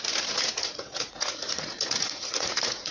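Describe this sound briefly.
Clear plastic model-kit parts sprue and its plastic packaging being handled.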